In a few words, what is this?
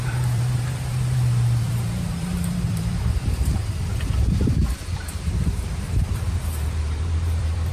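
throwing knife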